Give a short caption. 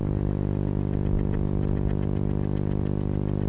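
Steady low electrical hum made up of several steady pitches, the usual hum of a nest-box camera's audio.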